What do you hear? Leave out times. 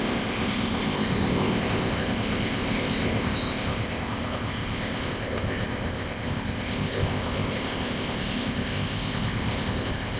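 Freight wagons of a mineral sands train rolling past, their wheels rumbling over the rails with a high, thin wheel squeal held through much of the passage.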